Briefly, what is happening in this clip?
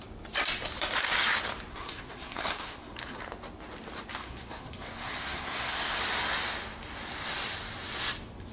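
Parchment baking paper crinkling and rustling in irregular bursts as it is lifted, rolled and pressed around a sponge cake roll.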